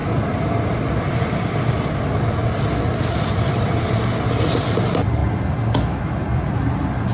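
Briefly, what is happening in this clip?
Steady low hum with a light hiss from the kitchen.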